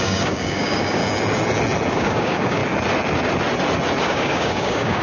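Loud, steady rush of road vehicle noise, engines mixed with wind on the microphone.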